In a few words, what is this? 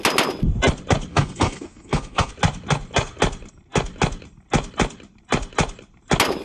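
gunfire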